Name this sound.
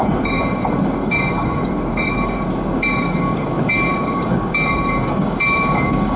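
crossing bell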